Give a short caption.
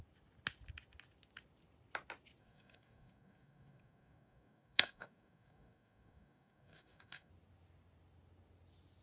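Sparse, irregular clicks and taps of small plastic cosmetic containers and caps being handled and opened, with a few soft low bumps.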